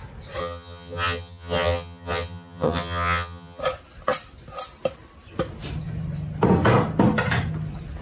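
A spoon clinking and scraping against a mixing bowl in short, irregular strokes, about a dozen of them, while sliced squash is stirred and seasoned.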